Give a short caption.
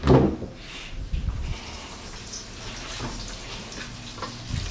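Extra jumbo shrimp sizzling as tongs lay them into a pan of hot oil, butter and garlic.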